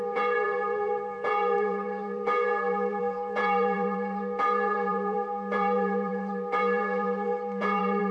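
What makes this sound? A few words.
church bell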